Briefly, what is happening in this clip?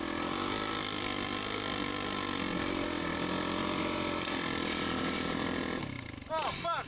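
Dirt bike engines running close by, revved up and down over and over.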